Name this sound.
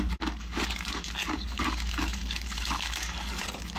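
ice chewing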